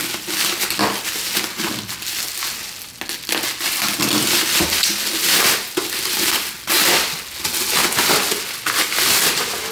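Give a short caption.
Bubble-wrap packaging crinkling and rustling in irregular handfuls as it is pulled off an amplifier chassis.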